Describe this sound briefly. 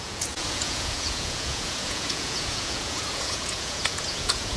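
Outdoor ambience: a steady background hiss with a bird calling now and then in short rapid trills, and scattered light clicks.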